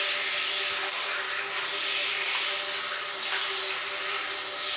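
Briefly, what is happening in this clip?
Handheld shower head spraying water onto a cat's wet fur during a bath, a steady hiss of running water.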